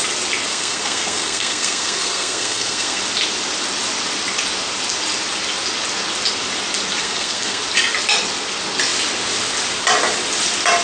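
Sliced onions sizzling steadily in hot oil in a nonstick kadai. A spatula stirs and knocks against the pan a few times near the end.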